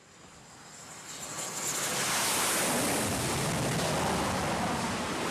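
Jet noise from the X-47B's turbofan engine as the drone lands on the carrier deck: a rushing noise that swells over the first two seconds, then holds steady and loud.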